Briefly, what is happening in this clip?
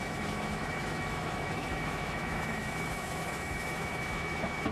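Diesel tractor and farm machinery engines running steadily, with a feed mixer.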